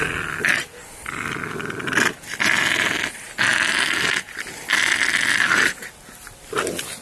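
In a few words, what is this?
dog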